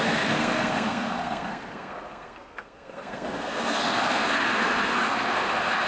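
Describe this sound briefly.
Steam-hauled train passing below.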